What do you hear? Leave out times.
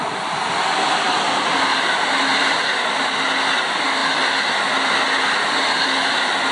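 Amtrak Acela Express electric high-speed trainset passing close by on the track.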